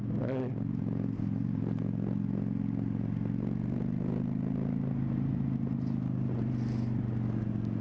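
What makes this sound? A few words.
motorcycle engine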